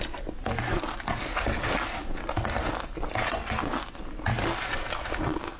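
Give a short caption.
Shaved ice mixed with matcha and milk powder being crunched and chewed, with a metal spoon scraping and stirring the ice in a plastic tub: a continuous run of crisp, crackling crunches.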